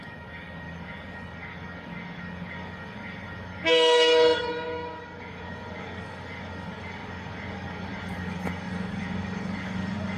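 Horn of an approaching pair of KiwiRail DL-class diesel-electric locomotives: one loud blast of several notes at once, about three and a half seconds in and lasting about a second. Under it, the locomotives' low engine drone grows steadily louder as they draw near.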